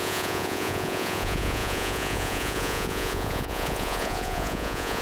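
Small waves of shallow surf washing in and breaking at the shore, with wind buffeting the microphone.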